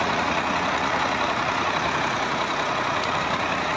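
Ready-mix concrete mixer truck running steadily, its engine driving the turning drum as the concrete mixes.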